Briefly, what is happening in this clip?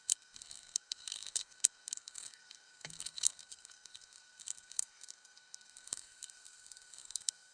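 Scattered small clicks and taps of hard plastic and metal parts being handled and fitted together: the housing, gearbox and screws of a Ryobi cordless caulking gun being reassembled with a screwdriver.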